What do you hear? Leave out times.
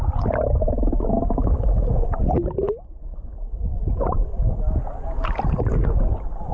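Muffled underwater sound of shallow sea water heard through a submerged action-camera housing: a heavy low rumble of moving water with scattered clicks and knocks.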